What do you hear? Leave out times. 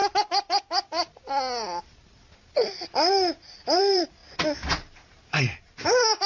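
Baby laughing hard.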